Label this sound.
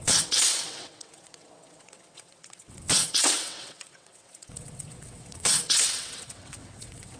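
air rifle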